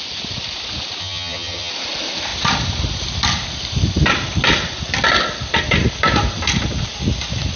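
A polar bear hauling itself out of a pool: about ten irregular splashes and slaps of water, starting about two and a half seconds in, as it climbs out and water streams off onto the concrete. Under it runs a steady hiss of flowing water.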